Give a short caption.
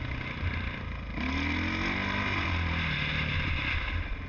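Dirt bike engine revving up and easing off as the bike climbs over rocks on a single-track trail.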